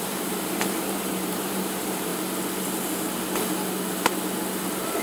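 Steady low room hum with a few faint clicks, the sharpest about three-quarters of the way through. Just before the end comes a brief high-pitched sound with several tones, the loudest thing heard.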